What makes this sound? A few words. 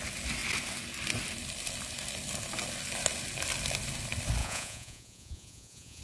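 grilling meat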